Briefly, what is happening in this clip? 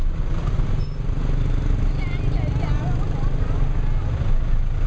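Busy city street traffic with a steady low rumble of engines from a bus and motorbikes close by. Voices come and go over it.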